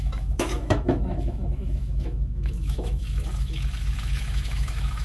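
A few clattering knocks of pot and dishes about a second in. Then, from about three seconds in, water runs steadily from a tap into a pot over boiled saltfish to cool it.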